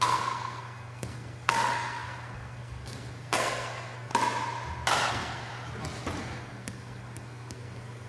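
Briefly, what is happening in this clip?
Pickleball paddles hitting a hollow plastic pickleball back and forth in a rally: five sharp, ringing pops, the last three coming quickly, with lighter ball bounces and taps in between.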